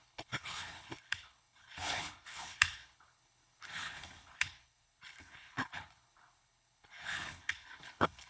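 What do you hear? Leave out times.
Cordless drill-driver driving screws into a wooden board.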